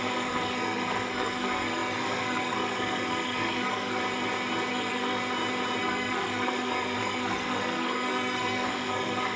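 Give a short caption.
Metal lathe running steadily with a stainless steel tube spinning in its three-jaw chuck; the motor and gearing give an even whine.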